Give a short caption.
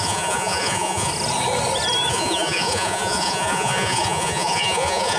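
Dawn grassland ambience.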